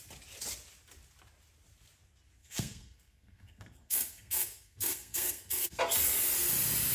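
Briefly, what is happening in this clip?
Aerosol brake cleaner spraying into an open differential housing to flush grime from the gears. It starts as a string of short hissing bursts.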